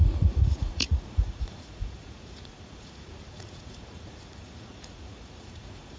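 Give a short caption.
Knitting needles and yarn being worked through a row of rib stitches.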